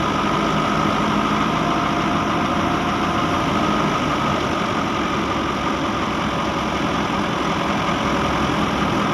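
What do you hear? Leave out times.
Wheat thresher driven by a Dabang 85 tractor running steadily under load: the tractor engine's drone mixed with the thresher drum's whir and a steady whine, unchanging as sheaves are fed in.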